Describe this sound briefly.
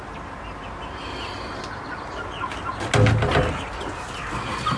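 Young chicks cheeping in short high calls in a brooder box.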